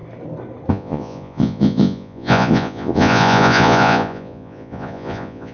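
A few light knocks, then a loud rustling scrape of about two seconds right against the microphone, followed by softer scuffs: a child moving about and brushing past the phone as he stands up on carpet.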